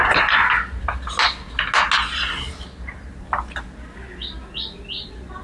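Sheets of paper being handled and laid down on a desk: rustling with several sharp taps over the first couple of seconds. About halfway through come three faint, short, high chirps.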